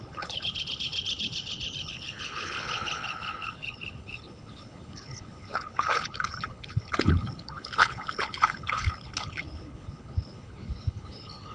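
An animal's trilling call, a fast run of repeated high notes lasting about four seconds, followed a second later by a scatter of sharp clicks and taps.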